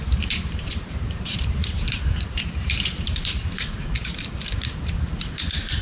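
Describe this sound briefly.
Irregular sharp clicks and snips of hand work with a small tool, over a steady low rumble.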